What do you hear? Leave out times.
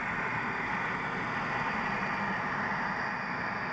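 HO-scale model diesel locomotives and train running past close by on the track: a steady, loud rush of running noise.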